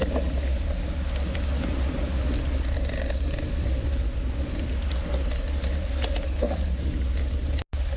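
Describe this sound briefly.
Mountain bike riding over a wet, muddy gravel track, heard from a bike-mounted action camera: a steady low rumble of vibration and wind on the camera, with the tyres crackling and splashing over stones and puddles.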